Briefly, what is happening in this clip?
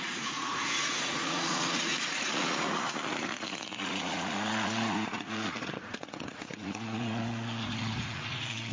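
Several rally cars driven hard through a bend one after another, their engines revving up and dropping back with each gear change.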